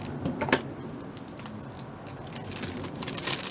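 Thin plastic craft packaging crinkling as it is handled: one short rustle about half a second in, then a dense run of crinkles and small clicks near the end.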